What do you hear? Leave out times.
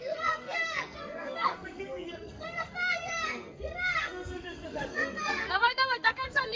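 Crowd of children at the ringside shouting and cheering, many high-pitched voices yelling over one another throughout.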